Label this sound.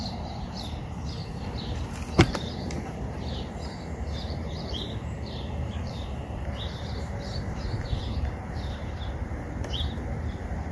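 birds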